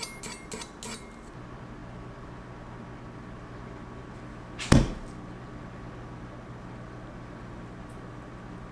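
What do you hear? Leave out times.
Chef's knife slicing garlic cloves on an end-grain wooden cutting board.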